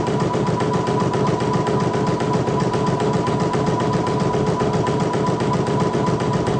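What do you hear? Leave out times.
CNY E900 portable embroidery machine stitching a design, its needle striking in a fast, even rhythm over a steady motor whine.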